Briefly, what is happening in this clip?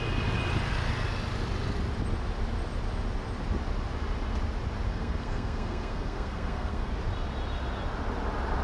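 Steady low rumble of a car moving in slow, dense city traffic.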